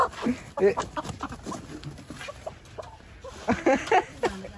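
A hen clucking and squawking in short calls, loudest about three and a half seconds in, as it is caught and lifted out of its coop, among scrapes and knocks from the coop's hatch.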